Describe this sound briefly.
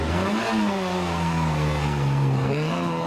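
Peugeot 106 rally car engine run hard on a tarmac stage. The engine note climbs and drops again and again as the car accelerates and lifts for bends or gear changes.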